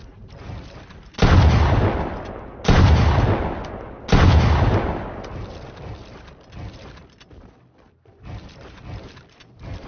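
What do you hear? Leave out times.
Fireworks exploding.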